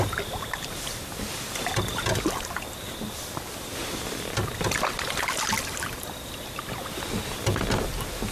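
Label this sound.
water splashing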